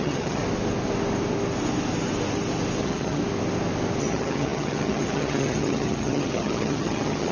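Loud, steady industrial din around a 35-tonne induction melting furnace as its crucible is tilted, with a constant low hum under an even rushing noise.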